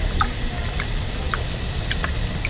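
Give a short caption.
Thick ketchup-and-spice sauce cooking in an aluminium pot, giving a scattering of small pops and ticks over a faint low hum.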